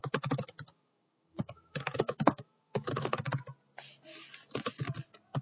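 Computer keyboard typing: runs of quick keystrokes separated by short pauses.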